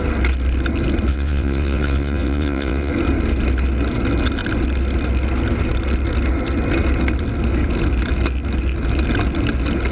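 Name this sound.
wind noise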